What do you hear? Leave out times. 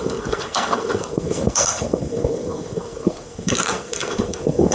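Rolled paper tubes rustling and scratching against a plywood weaving loom as they are handled and laid in as new stakes.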